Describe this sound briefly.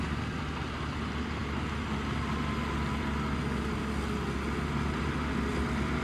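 Heavy construction machinery engines running steadily.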